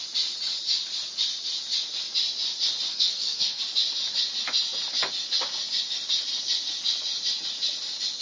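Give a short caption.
Model trains running on a model railway layout.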